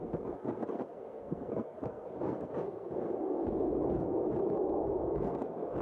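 Low-flying military fighter jet's engine noise growing louder from about three and a half seconds in as the jet approaches along the valley, with wind buffeting the microphone.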